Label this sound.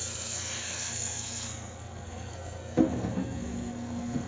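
CNC machine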